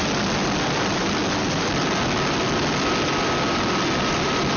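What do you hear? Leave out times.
Military helicopters running at close range: a loud, steady rush of rotor and engine noise with a constant turbine whine.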